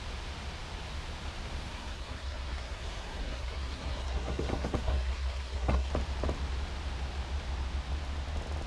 tiny area between old river bed and the canal, with still water in the middle, encased with old poplar trees